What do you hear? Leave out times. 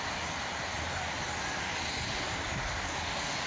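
Steady rushing noise of wind buffeting the microphone while skiing downhill, with skis sliding over snow.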